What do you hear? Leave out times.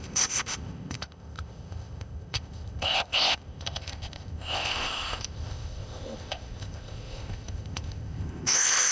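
Power drill with a step bit (unibit) drilling out a hole in a metal fence-door hinge. There are a few handling clicks and knocks first.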